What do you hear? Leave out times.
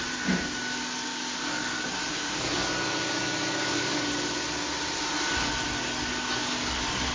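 iRobot Roomba S9 robot vacuum running as it drives across the floor: a steady whirring hiss with a thin high whine.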